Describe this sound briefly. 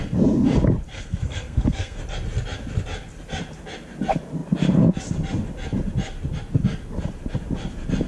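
Husky puppy panting right at a GoPro strapped to her harness, with fur and harness rubbing and clicking against the camera.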